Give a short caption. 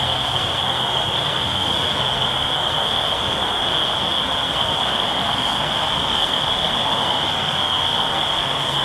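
Dense, steady chorus of many spring peepers calling together, a high-pitched peeping that swells slightly a couple of times, over a faint low hum.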